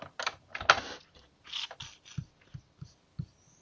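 Computer keyboard and mouse being worked: scattered clicks and taps, with a louder rustling burst about a second in and a few dull low knocks in the second half.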